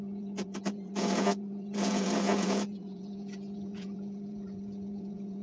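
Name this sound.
arc welder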